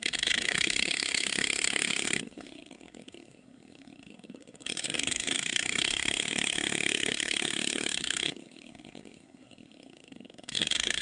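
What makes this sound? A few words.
engraving handpiece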